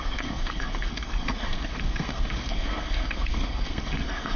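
Running footsteps of several runners on a tarmac path, a quick, steady patter of shoe strikes.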